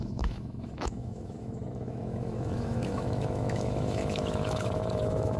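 A motor vehicle's engine passing on the road, growing steadily louder as it approaches. Two sharp knocks come about half a second apart near the start.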